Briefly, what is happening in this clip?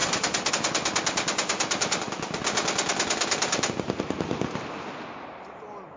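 Fully automatic machine-gun fire in long bursts, the shots running together almost without a break.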